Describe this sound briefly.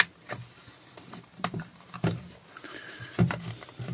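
Plastic housing of a Black & Decker cordless drill being handled and worked apart by hand: scattered clicks and knocks of the plastic parts.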